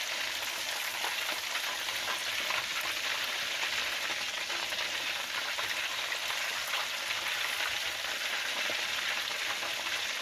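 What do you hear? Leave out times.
Coated chicken fillets frying in hot oil: a steady sizzling hiss with fine crackling.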